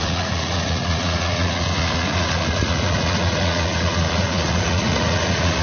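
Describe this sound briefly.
Corn combine harvester's engine running steadily while the machine harvests corn.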